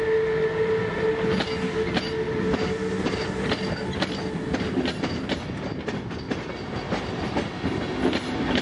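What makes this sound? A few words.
passenger train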